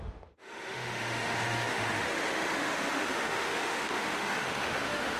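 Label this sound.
car engine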